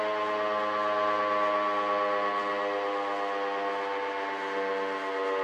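A three-phase W.S. Darley STH-10 outdoor warning siren sounding the attack signal: a loud, many-toned siren wail whose pitch sags slowly and starts climbing again near the end, the rise and fall of the attack signal.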